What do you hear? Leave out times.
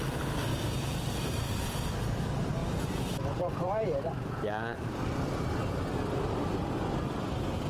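Busy street traffic with motorbikes running and passing steadily.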